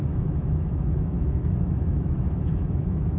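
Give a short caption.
Airbus A350-900 cabin noise during takeoff: its Rolls-Royce Trent XWB engines at takeoff power and the rushing air give a loud, steady low rumble.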